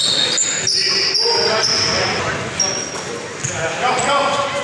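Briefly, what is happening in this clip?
A basketball bouncing on a hardwood gym floor during play, amid players' voices and calls echoing in a large hall.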